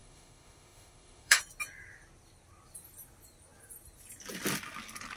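A stainless-steel vessel clinks sharply about one and a half seconds in, with a smaller clink just after. Near the end, water is sprinkled by hand onto a banana leaf for about a second.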